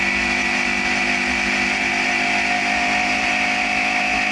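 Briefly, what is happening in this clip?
Single-seater race car engine at high revs, heard onboard, its pitch climbing slowly along a straight.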